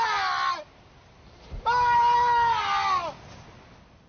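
A man's voice calling out in two long, drawn-out shouts, each held on one pitch and sliding down at the end.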